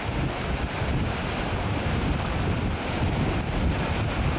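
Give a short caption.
Wind buffeting the microphone in irregular gusts over a steady rush of sea water.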